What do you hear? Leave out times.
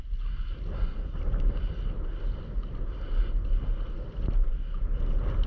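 Wind on the microphone making a steady low rumble, with water lapping and sloshing around a stand-up paddleboard as it moves along on the sea.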